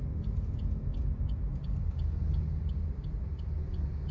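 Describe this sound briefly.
Car driving, with steady low road and engine rumble heard from inside the cabin.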